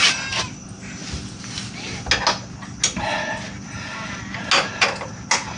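Irregular sharp metallic clicks and clinks of a wrench working the bolts at the top of a Mercedes ML W163's rear shock absorber, about half a dozen over a few seconds.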